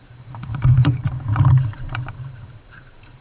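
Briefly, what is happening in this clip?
Mountain bike with a handlebar-mounted action camera being handled: a few light clicks.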